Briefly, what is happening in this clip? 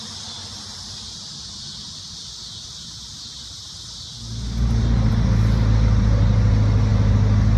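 Cicadas droning in the trees, a steady high buzz.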